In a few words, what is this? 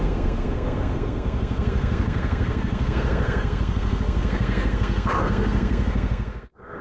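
motorcycle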